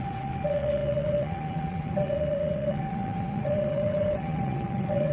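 Indonesian railroad level-crossing warning alarm sounding its repeating two-tone signal, a louder low note and a higher note alternating about every three-quarters of a second: the crossing is closed for an approaching train. Under it runs the low engine rumble of motorcycles waiting at the crossing.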